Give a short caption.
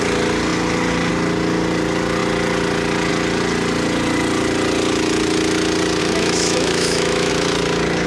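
Engines and pump of a placer-mining wash plant running steadily: a constant, even machine drone.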